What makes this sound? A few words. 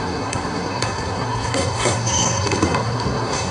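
car horn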